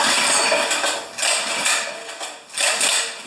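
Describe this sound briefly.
Gasoline engine of a pressure washer being cranked with its recoil pull-starter, four short rasping pulls that end in clicks, without the engine catching. The engine is flooded, with the choke set at two-thirds.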